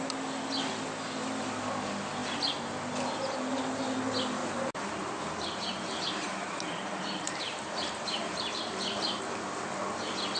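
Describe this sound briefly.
A flock of house sparrows chirping.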